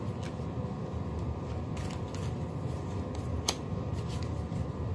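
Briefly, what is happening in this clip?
A deck of tarot cards shuffled by hand.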